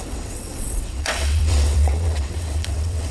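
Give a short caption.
Small metal parts of an FX Crown air rifle's action being handled during disassembly: a few sharp clicks and taps.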